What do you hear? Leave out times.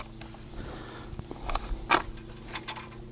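Insulated electrical conductors being pulled by hand through a short PVC conduit, with scattered faint clicks and scrapes as the wires rub and shift.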